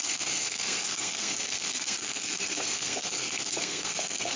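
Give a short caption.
Chopped onions dropped into hot oil in a pan and sizzling.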